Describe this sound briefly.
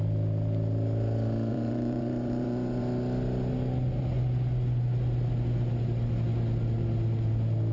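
Classic Mini's race-tuned A-series four-cylinder engine heard from inside the cabin, pulling steadily on the road.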